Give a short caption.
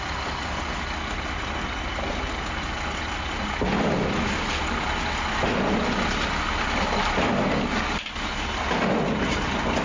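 Shacman dump truck's diesel engine running with the tipper raised.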